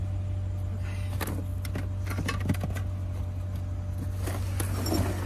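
Items being handled and shifted about in a dumpster: scattered rustles and light knocks in two clusters, over a steady low hum.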